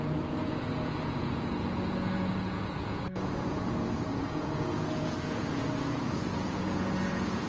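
Large wood crusher running steadily while processing wood: a continuous mechanical drone with a low steady hum, broken by a momentary dropout about three seconds in.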